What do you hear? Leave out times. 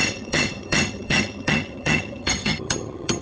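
Hand hammer forging a red-hot damascus san-mai knife blade on a steel anvil.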